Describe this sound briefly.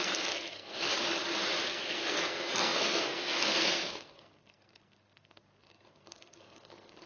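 Hundreds of small steel balls rattling and clattering against each other and their tray as it is shaken, in spells.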